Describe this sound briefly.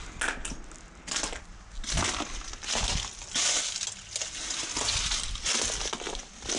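Footsteps crunching over dry debris underfoot.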